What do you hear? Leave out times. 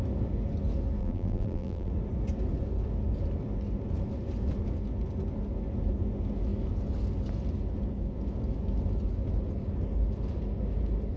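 Cabin noise of an Airbus A320-family jet airliner on its takeoff roll.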